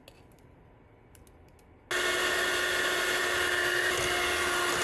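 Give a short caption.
A few light clinks in a glass bowl as the mixture is stirred.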